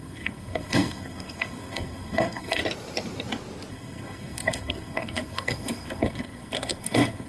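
Small precision screwdriver turning the tiny retaining screw of an M.2 SSD into its motherboard standoff: faint, irregular metallic clicks and ticks, with a sharper click about half a second in and another near the end.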